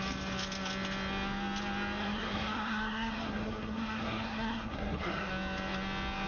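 Peugeot 106 N2 rally car's four-cylinder engine heard from inside the cabin, held at high revs on a wet stage, with two brief dips in pitch about halfway through and later on.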